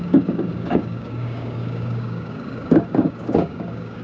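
Fishing gear being handled at a pickup truck bed: a few sharp knocks and clunks, two early on and three close together near the end, over a steady low hum.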